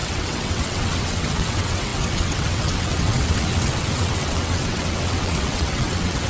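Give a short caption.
Heavy rain falling steadily.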